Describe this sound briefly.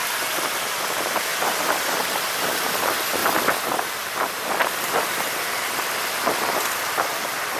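Steady wind rushing over the microphone and road noise from a moving motorbike in city traffic.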